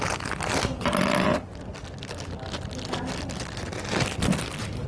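Small plastic action-camera mount parts being handled, with plastic crinkling and rustling through the first second and a half. A single sharp click comes about four and a half seconds in.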